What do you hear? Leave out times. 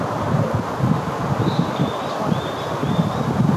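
Wind and rustling leaves in woodland with scattered high bird chirps.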